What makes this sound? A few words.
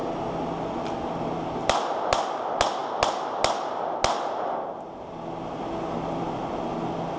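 gunshots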